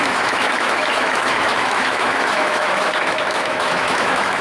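Audience applauding steadily after a drumline performance ends, the clapping easing slightly near the end.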